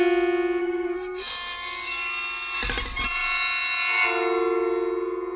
Sound effects > Objects / House appliances
shot-bangchordstring-04
A collection of sounds made banging and scratching a broken violin